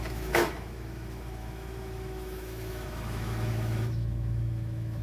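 Mini excavator's diesel engine running steadily while it works, with one sharp knock about half a second in; the engine note grows deeper and a little louder about four seconds in.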